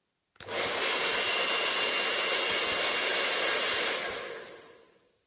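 Hand-held hair dryer switched on about half a second in, blowing steadily with a faint high whine in the rush of air, then switched off and winding down over about a second and a half.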